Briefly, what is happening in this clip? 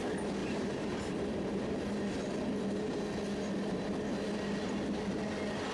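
Freight train cars rolling past close by: a steady rumble of steel wheels on rail with clicking over the rail joints and a steady low hum.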